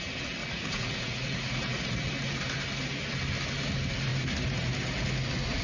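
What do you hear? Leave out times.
N gauge model train running along the layout track.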